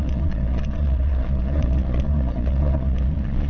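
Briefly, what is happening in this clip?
Mountain bike ridden at race pace, heard through a bike- or helmet-mounted action camera: a loud, steady wind rumble on the microphone with frequent short rattles and clicks from the bike over rough ground.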